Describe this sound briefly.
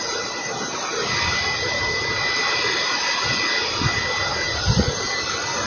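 Hair dryer blowing steadily.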